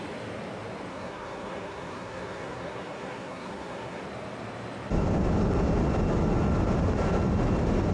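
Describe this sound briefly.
Loud, steady machinery noise of a ship's engine room.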